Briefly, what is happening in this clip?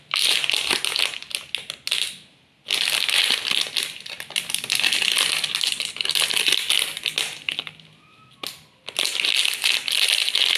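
Clear plastic snack wrapper crinkling as hands handle it and pull it open around a bundle of biscuit sticks, in several long stretches of rustling broken by short pauses and a few sharp clicks.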